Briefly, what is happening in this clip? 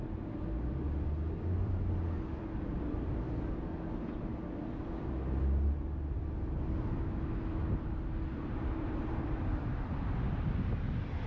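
A car driving through city traffic.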